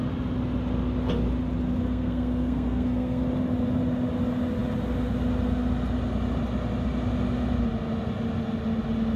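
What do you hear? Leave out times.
JCB JS145W wheeled excavator's 4.8-litre four-cylinder JCB EcoMax diesel running as the machine drives, a steady engine note whose pitch steps slightly up and down a few times.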